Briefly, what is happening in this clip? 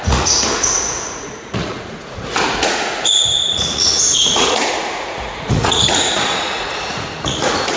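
Squash rally.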